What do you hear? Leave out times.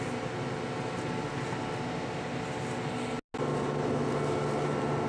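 Steady mechanical hum with several steady tones.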